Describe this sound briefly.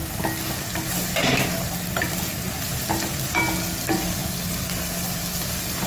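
Chopped onions sizzling in oil in a non-stick pot, stirred with a wooden spatula.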